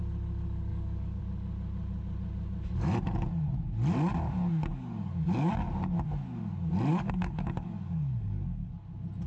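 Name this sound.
car exhaust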